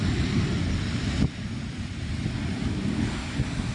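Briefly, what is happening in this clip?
Jet engines of a Boeing 737-300, its twin CFM56 turbofans, rumbling as the airliner lands and rolls out along the runway, with heavy wind buffeting the microphone.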